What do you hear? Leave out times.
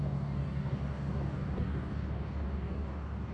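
Street traffic.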